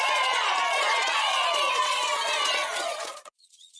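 A group of children cheering and shouting together, many voices at once, cutting off suddenly about three and a half seconds in.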